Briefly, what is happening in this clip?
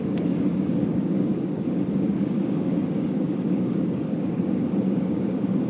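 Steady low cabin roar of an Airbus A319's CFM56 turbofans and the rushing airflow, heard from inside the cabin over the wing during the descent to land.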